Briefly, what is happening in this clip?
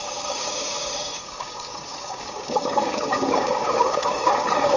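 Scuba diver breathing through a regulator, heard underwater.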